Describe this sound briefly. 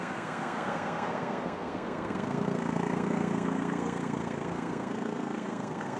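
Japanese level-crossing warning bell ringing with a fast, even repeat.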